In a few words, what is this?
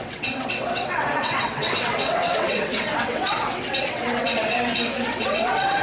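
rain stick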